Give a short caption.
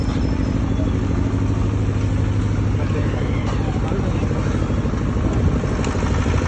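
A Bajaj-M 7.5 kVA soundproof diesel generator set running steadily inside its enclosure: a low, even engine hum with a fast, regular pulse from the firing strokes.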